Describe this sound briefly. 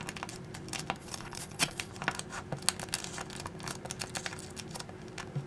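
Small magnetic balls clicking as they snap together and are pressed into shape by hand: three sharp clicks.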